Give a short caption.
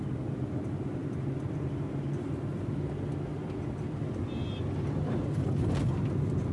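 City street traffic: a steady hum of vehicle engines.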